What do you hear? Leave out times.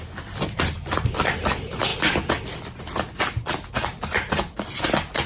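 A deck of cards being shuffled by hand: a steady run of quick, irregular papery snaps and flicks.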